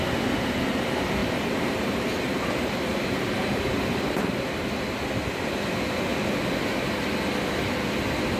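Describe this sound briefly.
Steady workshop machinery hum.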